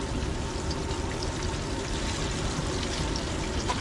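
Fish frying in hot grease: a steady sizzle with scattered small crackles.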